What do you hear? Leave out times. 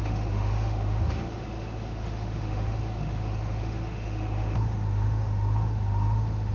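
Diesel engines of a JCB backhoe loader and a Swaraj 744 FE tractor running side by side, a steady drone with the backhoe engine working under load as it loads soil into the tractor's trolley, dipping briefly a few times.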